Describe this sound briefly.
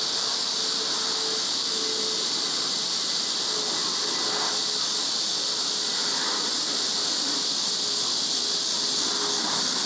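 Steady, high-pitched insect chorus.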